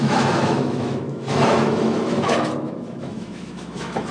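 Sheet-steel forge hood being shifted and set onto a coal forge: a sharp metallic knock right at the start, then about three seconds of metal scraping and rubbing that fades toward the end.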